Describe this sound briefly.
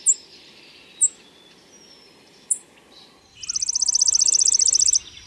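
Chipping sparrow singing.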